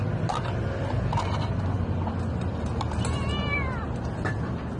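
Tiny hungry stray kitten crying: the end of one arching meow at the start and a second meow about two-thirds of the way through. Between the cries come sharp metal clinks as wet food is scraped from a can into a steel bowl.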